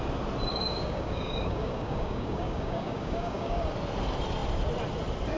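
Steady street traffic noise with faint, indistinct voices in the background.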